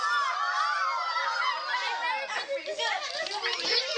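A group of children exclaiming and chattering over one another in excitement, many high voices overlapping with no single clear speaker.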